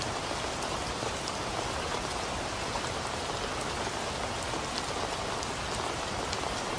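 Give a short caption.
Steady rain falling on tree leaves: an even hiss with scattered individual drops ticking through it.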